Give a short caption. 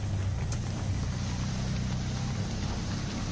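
Auto-rickshaw engine running steadily while driving, heard from inside the open cabin, with a steady hiss of heavy rain and wet road underneath.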